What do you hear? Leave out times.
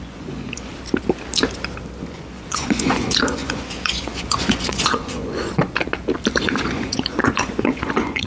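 Close-miked mouth sounds of eating soft-serve ice cream from wafer cake cones: wet lip smacks, biting and crunching, a dense run of sharp clicks and crackles.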